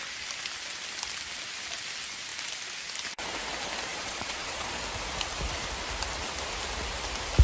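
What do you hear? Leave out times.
Steady rain falling in a forest, an even soft hiss.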